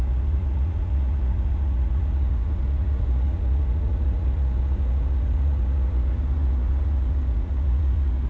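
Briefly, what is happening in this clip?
Truck's diesel engine and drivetrain heard from inside the cab while driving slowly over a dirt site: a steady deep rumble.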